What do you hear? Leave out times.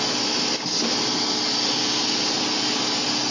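Double-head automatic blow moulding machine running: a steady mechanical hum and hiss.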